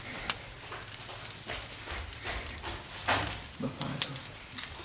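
A person gagging and heaving, retching as if about to vomit, in short irregular bursts, with scattered clicks and rustles of people moving.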